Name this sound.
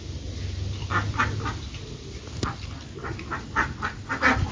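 animal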